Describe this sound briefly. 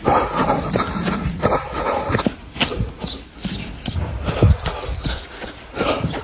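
A runner's footsteps on an asphalt road: a steady, even rhythm of footfalls.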